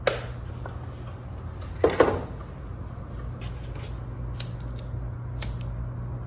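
Two sharp snaps, the second a quick double, then a pocket lighter clicking several times as it is struck and lit for a cigar, over a low steady hum.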